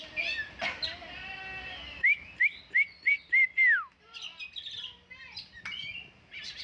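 Oriental magpie-robin (kacer) singing a varied run of chirps and whistles. About one and a half seconds in comes a loud series of six short rising whistles, the last one drawn out and sliding down.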